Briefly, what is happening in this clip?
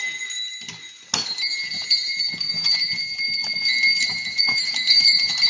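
A pair of oxen hauling logs through the forest.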